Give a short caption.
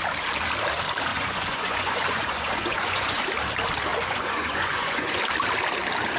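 Steady rush of creek water flowing over rocks.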